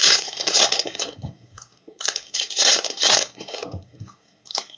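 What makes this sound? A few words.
foil wrapper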